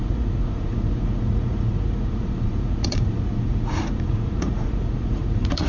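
Computer mouse buttons clicking a few times over a faint steady hum: a quick pair about two and a half seconds in, two softer single clicks after it, and the loudest pair just before the end.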